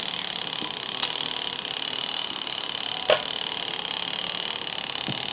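An alligator test clip touched against the live bare end of a wire, giving two sharp clicks about two seconds apart and a fainter one near the end: contact made to check that current comes through to the motor. A steady faint hiss lies underneath.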